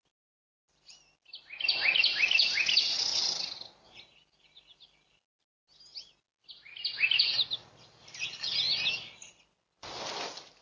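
Eastern bluebird singing two short warbled phrases of quick falling notes, a few seconds apart. A short burst of rustling noise follows near the end.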